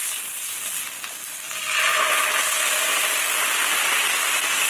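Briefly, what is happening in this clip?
Asparagus spears sizzling in hot fat in a frying pan.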